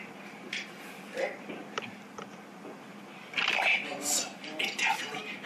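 A quiet stretch with a few faint clicks, then a person's voice starting a little past the middle, breathy with strong hissing sounds.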